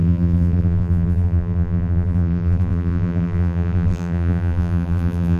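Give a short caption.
Car engine and tyre noise heard from inside the cabin while driving.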